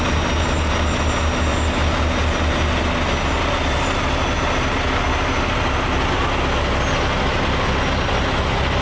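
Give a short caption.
Heavy diesel engine of a fire department tanker truck running loud and steady as the truck rolls past at parade pace, with a deep low hum.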